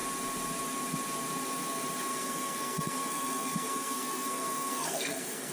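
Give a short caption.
Stepper motor driving a CNC rotary table in a test move.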